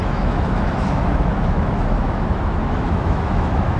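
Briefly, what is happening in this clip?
Steady road-traffic rumble from vehicles on the elevated freeway and bridge ramps.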